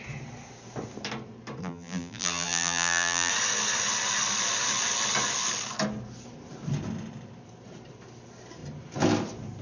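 A power drill runs steadily for about three and a half seconds, driving against one of the microwave's security screws, which are being forced out with no matching bit. Short knocks of handling come around it, and near the end there is a louder clatter of the sheet-metal cover being handled.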